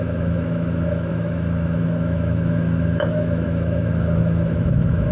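An iron clipping a golf ball on a chip shot: one short, crisp click about three seconds in. A steady low hum runs underneath, and wind starts to buffet the microphone near the end.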